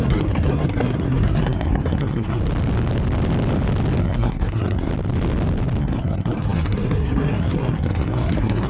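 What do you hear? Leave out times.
Loud, steady wind buffeting on a vehicle-mounted camera's microphone, mixed with the running engine and road noise of a Can-Am cruising at road speed.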